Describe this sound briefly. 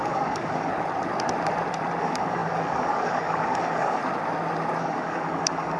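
Bass boat's outboard motor running at speed, with rushing wind and water noise and scattered light ticks of rain.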